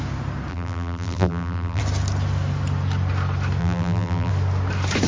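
A steady low hum that grows stronger about one and a half seconds in, with a few light clicks and taps, the clearest about a second in and another near the end.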